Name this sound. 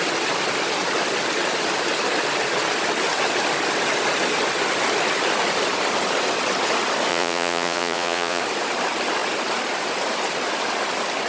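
rushing noise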